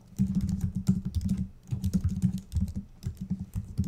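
Typing on a computer keyboard: a quick run of keystrokes starting about half a second in, broken by brief pauses.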